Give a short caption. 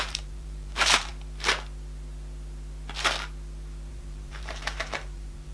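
Christmas Cookie Granola with cookie and chocolate stars shifting inside a sealed muesli pot as it is tilted and turned, in several short dry rustles at uneven gaps.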